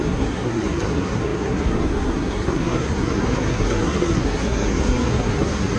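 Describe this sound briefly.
Steady wind rumbling on the microphone over the wash of rough ocean surf breaking against the rocks.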